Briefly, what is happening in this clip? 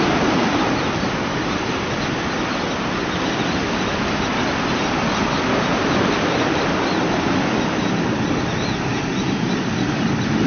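Wind and churning, splashing water as big sport fishing boats plow through rough inlet chop.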